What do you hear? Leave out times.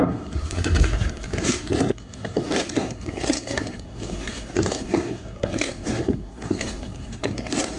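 Blue slime being stretched, kneaded and squeezed by hand in a bowl: a continuous, irregular run of sticky crackles and pops.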